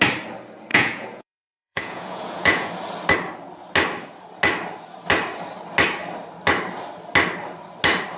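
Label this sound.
hammer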